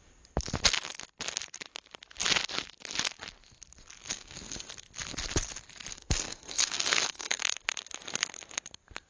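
Handling noise right on a GoPro camera's microphone as a baby grabs it and mouths it: irregular scraping, crackling and sharp knocks, starting about half a second in.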